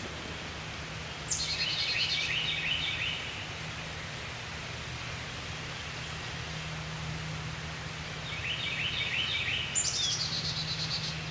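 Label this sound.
songbird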